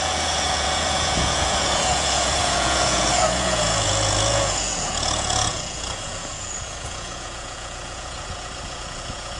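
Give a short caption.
Kubota tractor's diesel engine running under power.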